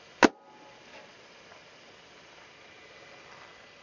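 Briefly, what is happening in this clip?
Car tyre rolling slowly onto inflatable plastic soccer balls on asphalt.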